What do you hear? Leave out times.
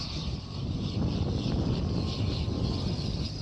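ATR twin-turboprop airliner on landing approach, its engines and propellers giving a loud, steady drone with a high whine over a low rumble.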